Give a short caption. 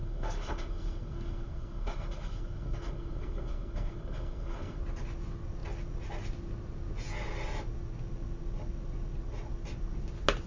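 Felt-tip marker writing on paper on a clipboard: a string of short scratchy strokes, one a little longer.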